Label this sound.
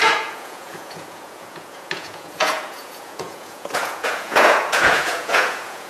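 workshop handling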